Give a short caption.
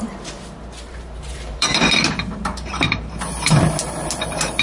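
Metal utensil stirring pancake batter in a glass mixing bowl: runs of rapid clinking and scraping against the glass, with scattered single clinks between.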